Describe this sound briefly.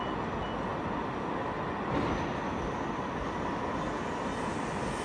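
Spindle of a Mori Seiki TL-40 CNC lathe coming up to speed and running its 250 mm power chuck with no cut being taken, a steady machine noise.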